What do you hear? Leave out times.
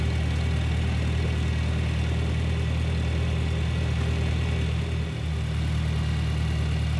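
John Deere 3020 tractor's four-cylinder engine running steadily at road speed.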